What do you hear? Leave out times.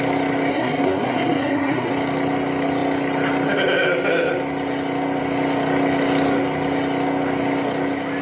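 Steady, unbroken motor hum with a strong pitched drone, from a fishing video's soundtrack played over a room's loudspeakers.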